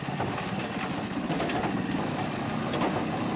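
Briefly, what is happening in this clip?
Pasquali SB30 two-wheel tractor's engine running steadily under way.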